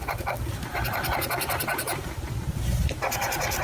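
A scratch-off lottery ticket being scratched with a small flat tool, in quick short strokes across the coating. The scratching pauses briefly about halfway through.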